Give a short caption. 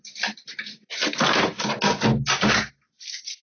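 Hands working inside a Bambu Lab P1S 3D printer's enclosure during unpacking.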